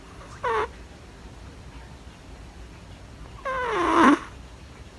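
A sleeping chihuahua puppy makes two pitched noises in its sleep, each falling in pitch: a brief one about half a second in and a longer, louder one about three and a half seconds in.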